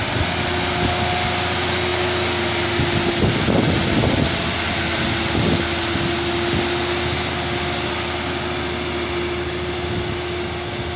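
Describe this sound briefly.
Steady drone of a moving truck engine with road noise, holding an even hum, broken by a few short knocks and rattles.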